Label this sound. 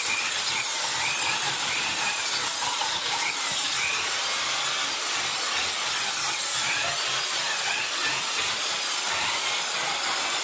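power tools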